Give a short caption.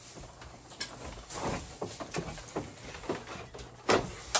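Irregular knocks, clunks and scrapes of a Daikin ductless mini-split indoor unit's casing being handled and pressed onto its wall mounting bracket.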